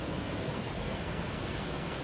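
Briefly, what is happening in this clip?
Whitewater of a mountain creek tumbling down a steep rocky cascade: a loud, steady rush of water.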